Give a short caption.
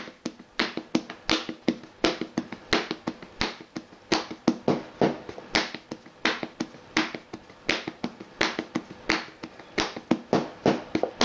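A homemade beat of sharp clicks and taps in a steady rhythm.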